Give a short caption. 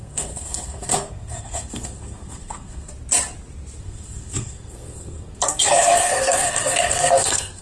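Water poured from a bottle into an enamel mug.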